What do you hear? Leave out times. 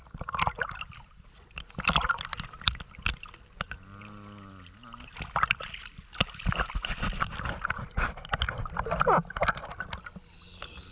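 Lake water splashing and sloshing against a small boat in irregular bursts, over a low rumble.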